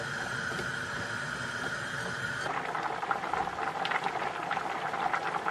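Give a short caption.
Galbi-jjim (braised short ribs and vegetables) boiling in a frying pan, with a dense bubbling crackle and small pops. Before it, a steady kitchen hum with a faint whine.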